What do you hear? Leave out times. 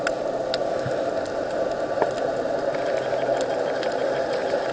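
Underwater ambience picked up by a camera under water.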